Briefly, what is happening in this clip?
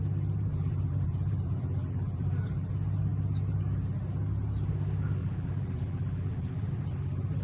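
A steady low mechanical hum, like a motor or engine running, that stays even in pitch and level throughout.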